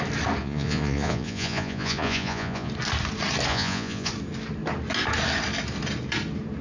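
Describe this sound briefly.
Metal utensil scraping and clinking against a metal baking tray as a whole grilled fish is turned over, many short irregular clicks and scrapes over a steady low hum.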